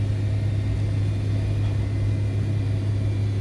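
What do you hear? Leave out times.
Steady jet-engine drone inside the cabin of a McDonnell Douglas MD-88 taxiing, heard from a rear seat close to its tail-mounted Pratt & Whitney JT8D engines. The drone is a constant low hum.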